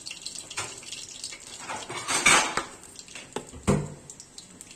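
Metal spoon scraping and clanking against a metal cooking pot as cumin seeds sizzle in hot oil, with a louder rush of noise about halfway through and a heavy metallic clank about four seconds in.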